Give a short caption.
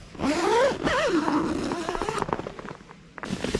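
Camping gear being handled at close range.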